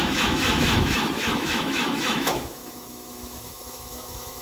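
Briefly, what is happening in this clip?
Old fire truck engine being cranked by its starter in three long attempts, with short clicks between them, and never catching: a cold-weather no-start.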